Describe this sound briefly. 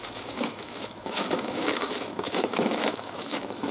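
Flat-bladed screwdriver prying up the crimped metal tabs on a Yamaha YL1's steel seat pan: faint, scattered scraping and clicking of metal on metal, with rustling and crinkling from the old seat cover as it loosens.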